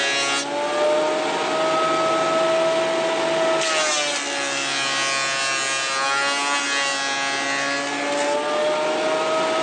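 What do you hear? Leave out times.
A 2.5 HP 12-inch benchtop thickness planer runs with a steady motor whine while resawn pallet-wood boards are fed through, planing off the saw marks. Each time the cutterhead bites, a hissing cutting noise comes in and the whine drops a little in pitch. There are three passes.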